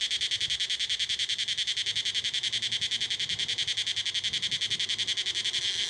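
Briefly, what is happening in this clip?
Cicada singing in the treetops: a loud, continuous high buzz.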